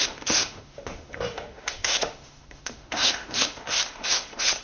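A 5 mm Allen key turning out a motorcycle fairing bolt: a rhythmic rasping of about three strokes a second, which breaks off after the first second and starts again about three seconds in.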